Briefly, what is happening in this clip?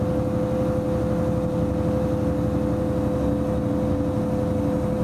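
Diesel locomotive engine running under power as the locomotive moves along the line, heard from the cab, with a steady whine over the engine hum.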